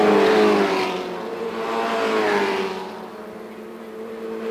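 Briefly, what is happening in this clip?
Several Formula Ford single-seater racing cars driving hard through a bend, their engine notes falling in pitch as they pass and fade away.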